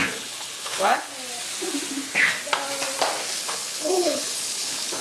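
Pork belly and shrimp sizzling steadily on a hot tabletop grill plate. Metal tongs click against the meat and plate several times as pieces are turned, with voices talking in the background.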